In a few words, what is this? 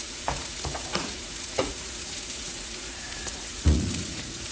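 frying onions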